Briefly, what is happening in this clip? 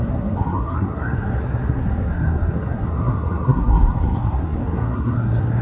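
Emergency vehicle siren wailing, its pitch rising and falling slowly several times, over a steady low rumble.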